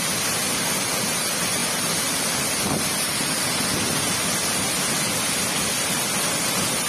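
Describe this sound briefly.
Waterfall crashing onto boulders in its plunge pool, heard close up: a loud, steady rush of water.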